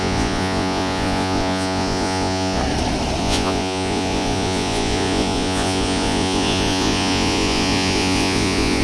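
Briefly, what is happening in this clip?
Steady outdoor street noise with a low traffic rumble, broken by a few faint clicks.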